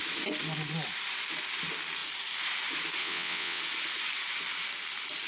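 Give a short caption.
Water spinach stir-frying in a pan: a steady sizzle, with the occasional click and scrape of a utensil against the pan as it is stirred.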